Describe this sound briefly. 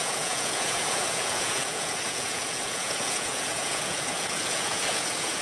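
Whitewater rushing through a small river rapid close by: a steady, even roar of water with no break.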